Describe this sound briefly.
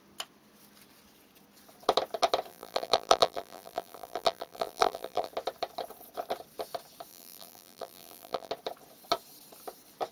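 Wood lathe running with a turning tool cutting the outside of a large jacaranda bowl, a loud, steady scraping with a few short breaks where the tool lifts off.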